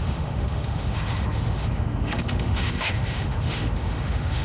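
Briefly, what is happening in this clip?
Propane burner running steadily under a carbon-steel plow disc wok, a low rumble, with a few faint light clicks.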